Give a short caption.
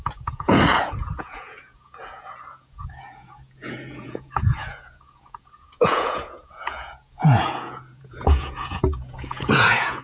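A rock climber breathing hard while climbing.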